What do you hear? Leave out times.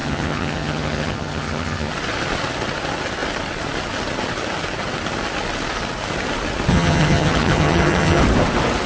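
Heavy rain falling steadily on a tent's fabric.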